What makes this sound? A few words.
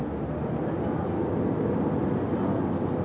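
bus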